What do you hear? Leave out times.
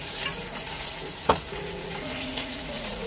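Marinated beef short ribs sizzling in a nonstick frying pan, the hiss building as the meat heats.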